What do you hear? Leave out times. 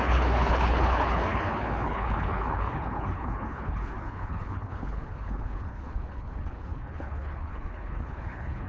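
Road traffic on a wide city avenue.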